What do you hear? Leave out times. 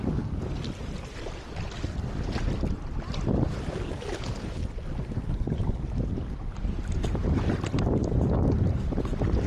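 Shallow sea water sloshing and splashing around the legs and hands of someone releasing a large redfish, with wind buffeting the microphone in irregular gusts.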